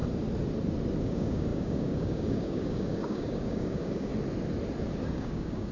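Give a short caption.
Steady low rumble of wind buffeting the microphone, mixed with surf breaking and washing up the beach.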